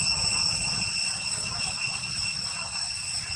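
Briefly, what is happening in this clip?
Steady, high-pitched insect drone made of several held tones at once.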